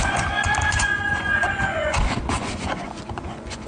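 Handling noise as a small audio recorder is screwed onto a camera shock mount: a few sharp clicks, then a squeak lasting about a second and a half that drops in pitch at its end, followed by a couple more clicks.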